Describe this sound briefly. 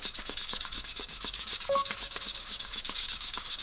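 Hand wet-sanding a stainless steel Opinel sierra cup with 1000-grit waterproof sandpaper: the paper rubs the metal in fast, even back-and-forth strokes.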